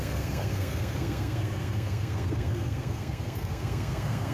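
Street traffic: cars and motorbikes passing on a narrow city street, a steady low rumble.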